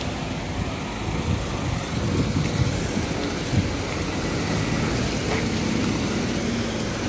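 Car engine and road noise: a steady low rumble with a few small knocks.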